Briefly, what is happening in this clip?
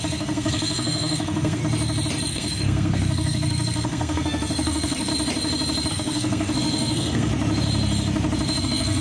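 A motor running steadily: a low rumble under a constant pitched drone.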